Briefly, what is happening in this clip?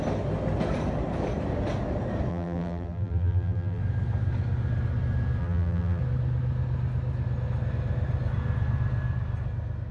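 Passenger coach wheels clicking over rail joints and points with a rumbling ride, heard through an open carriage window as the train runs into a station.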